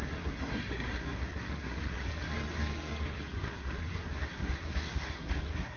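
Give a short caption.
Freight train of tank cars rolling past at close range: a steady low rumble of wheels on rail, with repeated clicks and clatter as the wheels pass over the rail joints.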